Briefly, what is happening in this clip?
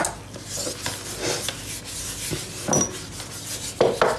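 Small glass bottle and glass jar clinking and knocking together as the last drops of oil are tapped out.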